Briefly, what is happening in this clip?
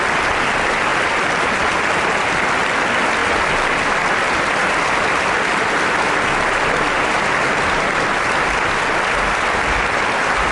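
Large concert-hall audience applauding, a dense and steady ovation that begins just after the orchestra's final chord.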